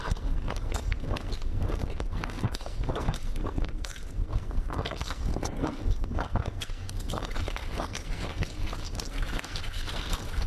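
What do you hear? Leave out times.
Close-miked chewing and biting of crispy fried food, with a dense run of crackly crunching clicks throughout.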